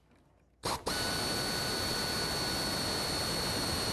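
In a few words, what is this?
power tool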